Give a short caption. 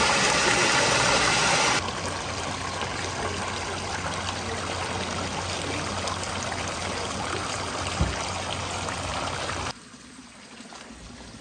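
Water pouring steadily from a pipe spout and splashing into a full trough, an even rushing splash.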